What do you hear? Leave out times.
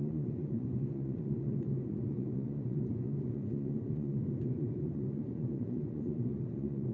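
Steady cabin noise of a jet airliner in flight, heard from inside the cabin: an even, low rumble of engines and airflow that holds the same level throughout.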